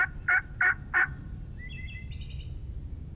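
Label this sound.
turkey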